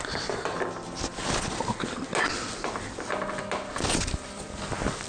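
Fillet tool being worked through a classic Mini's rubber windscreen seal, feeding the fillet strip in: a string of short rubs and clicks of the metal tool against the soap-and-water-lubricated rubber, about one a second.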